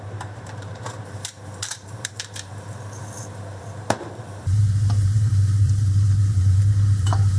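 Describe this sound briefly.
Potato wedges frying in a pan, with crackling and the clicks and scrapes of a spatula turning them.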